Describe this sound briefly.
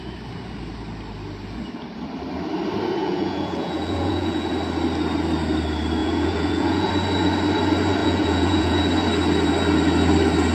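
Light diesel dump truck's engine labouring as it pulls through mud, growing louder as it approaches.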